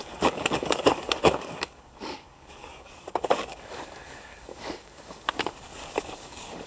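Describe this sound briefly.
Litter being gathered by hand into a plastic sack: rustling and crinkling plastic and crackling dry grass, with irregular clicks and shuffling steps.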